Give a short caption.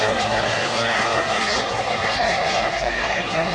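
Racing powerboat's engine running flat out at high speed, a steady high-pitched drone that fades slightly as it goes.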